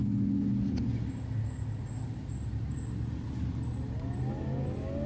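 A steady low rumble, then outdoor warning sirens, Sentry 20V2T and 10V2T, begin to wind up in the last second or so, their pitch rising.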